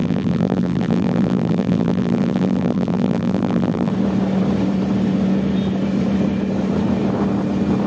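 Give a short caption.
Small engine of a motorcycle rickshaw running steadily while riding in traffic.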